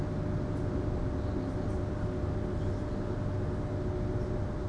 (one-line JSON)
{"date": "2011-10-29 14:03:00", "description": "Brussels, Rue Wiertz - Parc Leopold\nJust behind the European parliament, a huge air conditioning system.", "latitude": "50.84", "longitude": "4.38", "altitude": "77", "timezone": "Europe/Brussels"}